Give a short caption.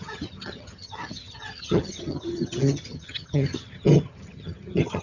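A pig grunting in short, irregular bursts, with small birds chirping in the background.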